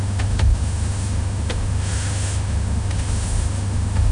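A few faint, scattered computer mouse clicks over a low, steady hum.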